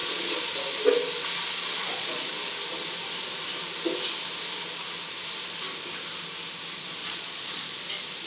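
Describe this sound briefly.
Steady hiss of cut vegetables steaming in a steel pot over a wood fire, with a few light knocks of utensils against the pot.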